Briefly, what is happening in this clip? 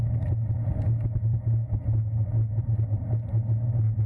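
Steady loud low rumble of a bicycle riding on wet city pavement, picked up through a handlebar-mounted GoPro Hero 2 in its housing: wind and road vibration.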